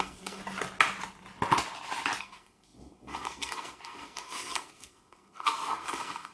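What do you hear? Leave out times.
Phone-box packaging being handled and unpacked: a stiff black cardboard insert and the wrapped charging cable rustle, crinkle and tap in irregular bursts.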